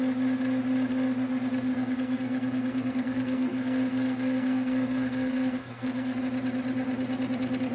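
Sintron 3D printer's stepper motors running with a steady whine, breaking off briefly about two-thirds of the way through and then resuming, over a constant low hum.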